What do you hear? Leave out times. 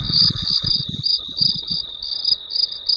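Crickets chirping.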